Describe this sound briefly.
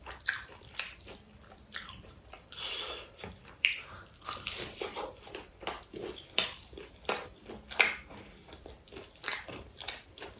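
Close-miked chewing and biting of crispy fried chicken.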